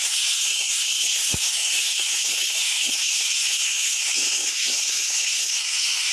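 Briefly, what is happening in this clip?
Mashed tomato frying in hot oil in a metal kadai.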